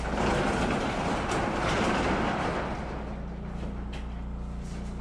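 Steel roll-up door pulled down on its rope, the slatted curtain rattling as it unrolls, loudest for the first three seconds and then easing off. A steady low hum runs underneath.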